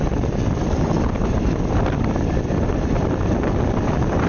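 Loud, steady wind buffeting the microphone on the move, heaviest in the low end, with vehicle rumble underneath.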